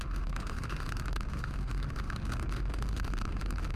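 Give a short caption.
Honda XRV750 Africa Twin's V-twin engine running steadily while riding on a dirt road, heard very loud through a bike-mounted camera along with wind and riding noise.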